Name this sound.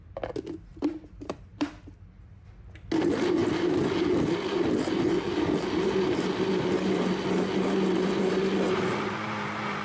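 blender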